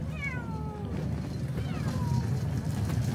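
A cat meowing twice, each a drawn-out cry falling in pitch, over a steady low hum.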